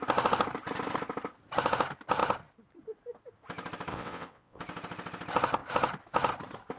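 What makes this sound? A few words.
airsoft gun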